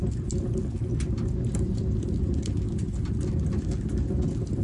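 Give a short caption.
Split wood burning in a small titanium tent stove.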